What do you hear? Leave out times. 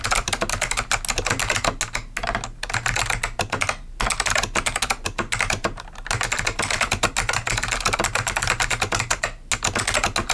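Continuous typing on a Dell AT101 keyboard with Alps SKCM Black switches, click-modded by removing the retaining tabs of the tactile leaves. It makes a dense run of sharp key clicks, broken by a few brief pauses.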